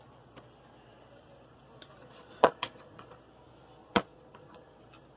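Scattered light clicks and taps as meat sauce is scooped with a cup and spread into a foil baking pan, with two sharper knocks about two and a half seconds in and one about four seconds in.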